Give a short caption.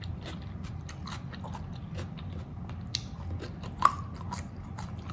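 Close-miked eating: chewing and mouth sounds of someone eating mapo tofu with rice, full of small wet clicks.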